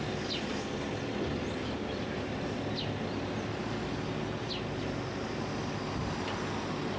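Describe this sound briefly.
Scania R440 timber truck's diesel engine running steadily to drive the V-Kran V13 crane's hydraulics, with a few light knocks as the grapple handles spruce logs.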